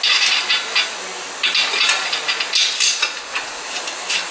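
Irregular metallic clicks and clinks of brake parts being handled and fitted at the rotor, with two sharper knocks about three seconds in.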